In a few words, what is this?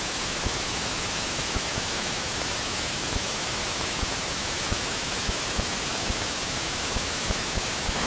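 static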